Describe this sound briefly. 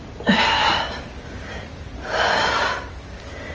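A woman's breathing while she exercises.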